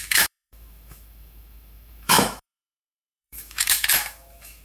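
Monica Vektor CP1 spring-powered airsoft pistol being shot with BBs: sharp plastic clacks of its spring mechanism, two right at the start, one about two seconds in, and a quick run of three near the end.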